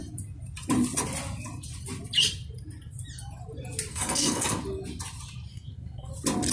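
A caged pigeon fluttering its wings against the cage wire in several short flurries, the longest about four seconds in.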